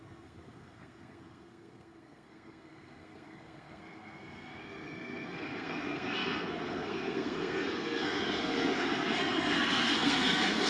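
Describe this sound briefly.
Jet engines of a Boeing 777-300ER on final approach.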